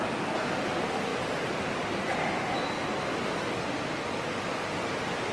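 Heavy rain, a steady even hiss.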